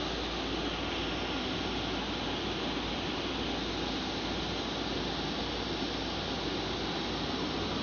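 Automatic offset printing plate processor running with a steady, even rushing hum as a plate feeds out through its exit slot.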